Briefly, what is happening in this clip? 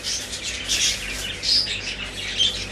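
Many caged budgerigars chirping and chattering, a dense run of short high calls, over a low steady hum.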